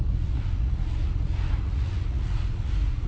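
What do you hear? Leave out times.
Steady low rumble of engine and road noise inside the cabin of a 2006 Chevrolet Impala while driving.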